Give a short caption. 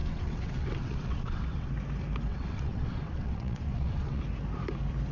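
A steady low engine hum.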